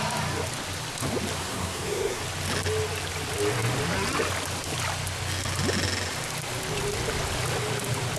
Saint gilles les bains, Whales sound hydrophone
prise de son pour le tournage de signature au large de saint gilles ile de la reunion
26 August 2010, 20:17